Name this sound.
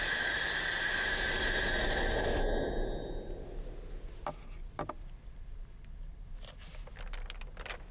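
crickets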